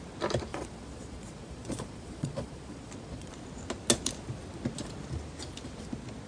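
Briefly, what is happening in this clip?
Scattered light clicks and taps of hard plastic Gunpla parts being handled and fitted together, at an irregular pace.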